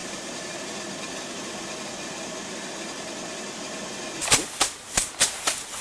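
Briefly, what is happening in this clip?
Gas camping stove burner hissing steadily under a kettle.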